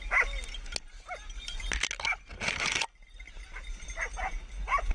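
Hunting dogs barking and yelping in short calls while holding a wounded wild boar at bay, with a burst of scuffling noise around the middle.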